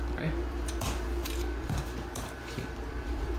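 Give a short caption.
A few sharp knocks and clicks.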